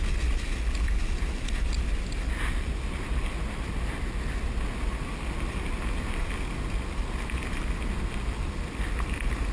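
Wind rushing over the microphone of a moving camera, with a low rumble from wheels rolling over grass and a dirt track, a little louder in the first two seconds; a few faint ticks.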